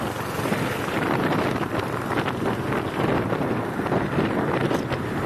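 Steady wind buffeting on the microphone of a Royal Enfield Hunter 350 motorcycle riding at highway speed, with the bike's running and road noise underneath.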